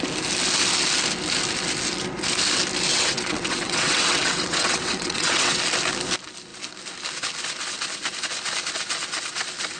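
Thin clear plastic bag crinkling and rustling as the agar powder and granulated sugar inside are shaken and kneaded together, the dry mix for a jelly. The crinkling stops suddenly about six seconds in.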